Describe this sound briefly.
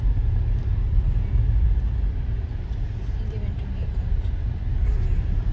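Steady low rumble of a car driving on a rough dirt road, heard from inside the cabin.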